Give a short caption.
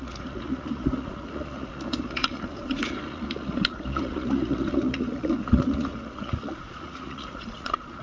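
Muffled underwater pool sound picked up by a submerged camera: a steady churning rumble with a faint hum, broken by many scattered clicks and knocks from the underwater hockey game on the pool bottom.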